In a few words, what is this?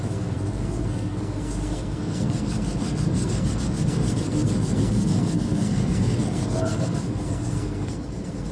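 rubbing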